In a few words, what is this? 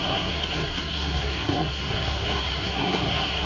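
engine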